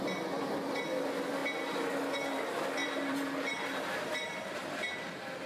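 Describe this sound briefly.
A 45-ton diesel switcher locomotive passing close by as it pulls away: its engine runs and its wheels roll over the rails with a dense clatter.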